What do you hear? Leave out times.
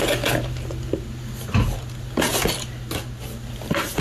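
About seven light, scattered knocks and taps, handling noise from a phone held in the hand, over a faint steady low hum.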